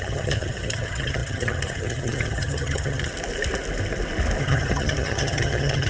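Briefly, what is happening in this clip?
Muffled underwater noise picked up by a camera held below the surface: a steady low rumble with faint scattered clicks and crackles.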